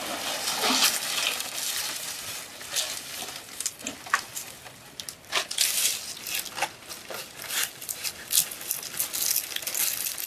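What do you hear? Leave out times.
Dry leaf thatch rustling and crackling as bundles are handled and laid onto a wooden roof frame, with scattered small clicks.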